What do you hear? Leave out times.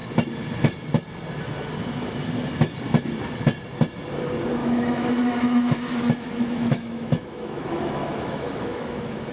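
Class 390 Pendolino electric train running through the platform, its wheels clacking sharply and irregularly over rail joints.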